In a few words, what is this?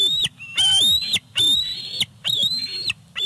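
bald eagle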